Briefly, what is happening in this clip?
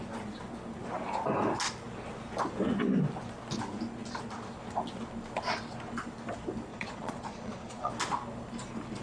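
Light, scattered clicks of laptop keys being pressed.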